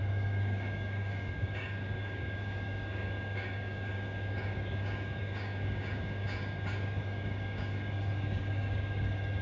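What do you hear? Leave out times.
Metal lathe running with a truck flywheel mounted in its chuck: a steady electric-motor hum with a constant whine from the belt and gear drive.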